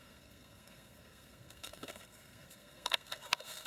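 Plastic spoiler mounting clips being handled and pressed into the new deck lid spoiler: a couple of faint clicks about two seconds in, then a quick run of sharp clicks near the end, over a quiet steady hiss. The sound cuts off suddenly at the very end.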